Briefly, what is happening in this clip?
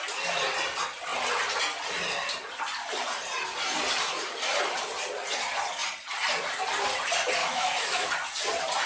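Water in a full bathtub being stirred by hand, sloshing and splashing continuously.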